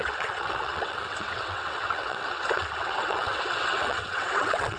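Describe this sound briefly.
River water rushing and splashing around a kayak's bow as it runs a riffle.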